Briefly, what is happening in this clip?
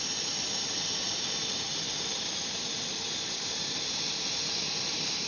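Steady, even high hiss of running machinery on a CNC router.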